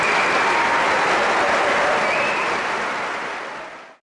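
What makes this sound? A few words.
audience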